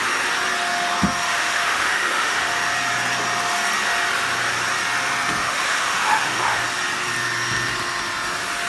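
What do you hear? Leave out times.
Upright vacuum cleaner running steadily as it is pushed over carpet, with a steady whine over its rushing noise.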